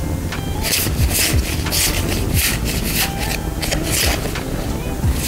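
Monopoly Deal playing cards being thumbed through and slid from hand to hand, with about a dozen soft, crisp card flicks and rustles at an uneven pace.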